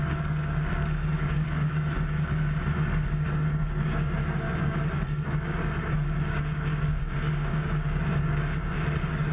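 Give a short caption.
Motorcycle engine running steadily while riding at cruising speed, heard from the rider's seat, with steady road and wind noise.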